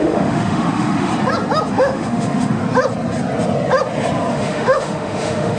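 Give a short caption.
Steady roar of a gas torch burning as the pig carcass is singed.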